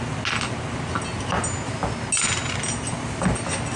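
Four light metallic clicks and clinks as the screw and small weights are worked off a titanium Fomenkov two-reeded jaw harp by hand.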